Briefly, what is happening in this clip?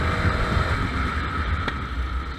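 Racing kart engine heard from onboard, running hard with its pitch rising and falling through the laps.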